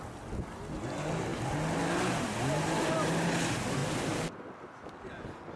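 Wind and water noise on a yacht's open deck, with a voice underneath. It cuts off suddenly about four and a half seconds in to a quieter sound.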